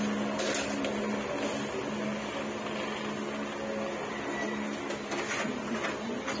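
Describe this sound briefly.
A steady mechanical hum, like a small electric motor running, with a few sharp clicks.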